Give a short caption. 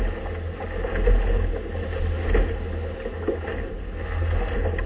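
Wind buffeting the microphone as a deep, uneven rumble over the rush of water, as a boat runs through choppy waves with frequent irregular slaps and splashes against the hull.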